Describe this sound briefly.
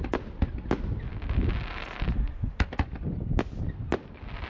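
Aerial firework shells launching and bursting in a display.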